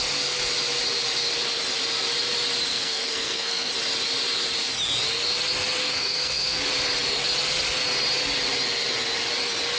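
4-inch angle grinder with a wire brush running at full speed, scrubbing caked grass and rust off a steel mower blade, with a steady high whine. Its pitch sags briefly about halfway through, and it begins to wind down right at the end.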